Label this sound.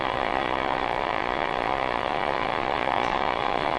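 milling machine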